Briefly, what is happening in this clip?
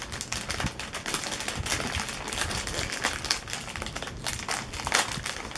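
Foil potato-chip bag crinkling and crackling as it is pulled and worked open by hand, a dense, continuous run of small crackles.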